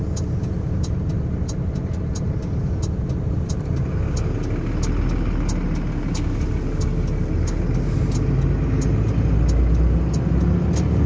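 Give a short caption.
Truck cab interior on the move: a steady engine and road rumble with a string of faint ticks throughout.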